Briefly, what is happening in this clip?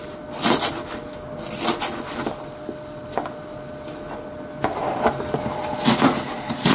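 Kitchen knife chopping green onion on a wooden cutting board.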